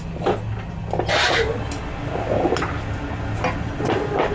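Metal rod clinking and scraping against a steel compression mold as a freshly molded rubber part is pried out of it. There are scattered sharp clinks, a short scrape about a second in, and two louder knocks near the end.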